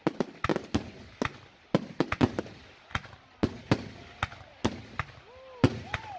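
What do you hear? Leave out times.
Fireworks going off in a rapid barrage.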